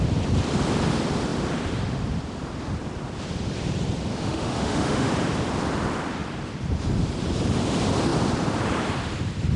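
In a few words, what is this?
ocean waves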